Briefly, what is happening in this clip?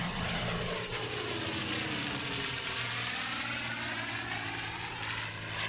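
P-51 Mustang's Merlin V-12 engine and propeller at power during a low curving pass.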